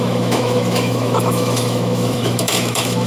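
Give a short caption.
Steady low hum of café equipment with a faint regular pulse, under scattered clinks and knocks from an espresso machine and cups being handled and wiped clean.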